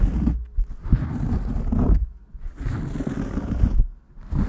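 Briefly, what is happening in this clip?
Foam-covered gloved hands squishing and rubbing lather right against the microphone.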